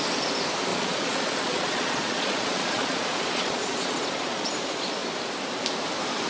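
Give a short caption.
Outdoor nature ambience: a steady, even rushing hiss.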